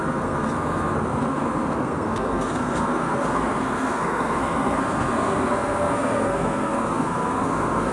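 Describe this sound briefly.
Mazda RX-8's twin-rotor Wankel engine pulling the car along with steady road and tyre noise.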